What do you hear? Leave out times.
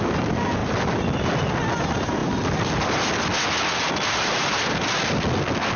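Cyclone-force wind with driving rain, battering the phone's microphone in a loud, unbroken rush of noise.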